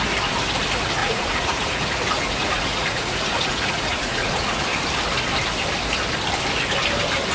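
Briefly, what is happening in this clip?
Small garden fountain splashing steadily, a continuous patter of falling water.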